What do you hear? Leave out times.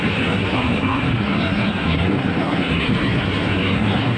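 Steady outdoor background noise with a few faint, short high chirps.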